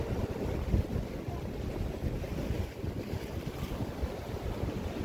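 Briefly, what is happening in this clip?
Ocean surf breaking on rocks and washing up a sandy shore, a steady rushing that swells louder as each big wave breaks.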